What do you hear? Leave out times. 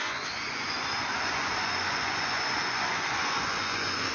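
A 15-amp, 6,000 RPM electric rotary polisher spinning a cloth buffing wheel against an aluminum wheel. It runs loud and continuously, and its high whine dips in pitch several times and climbs back.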